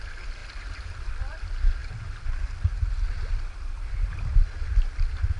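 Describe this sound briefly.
River water running around a kayak, heard through a body-mounted action camera whose microphone adds a heavy, unsteady low rumble from wind and buffeting.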